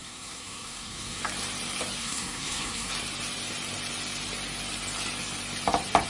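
Brown rice and vegetables frying in a pan while being stirred with a spatula: a steady sizzle with scraping, as the spices are mixed in. Near the end come a few quick, sharp knocks of the spatula against the pan.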